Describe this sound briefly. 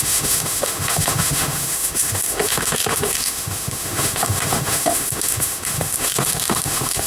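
Paper napkin rubbed and pressed by hand over a smartphone's freshly glued glass display: dense scratchy rubbing strokes, with a low steady hum underneath. The pressing seats the new display module flat on its adhesive.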